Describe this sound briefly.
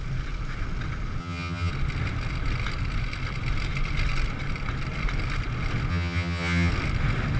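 Mountain bike rolling along a rough dirt-and-grass trail: a steady rumble and rattle of tyres and frame over the ground, with sharp knocks as it hits bumps.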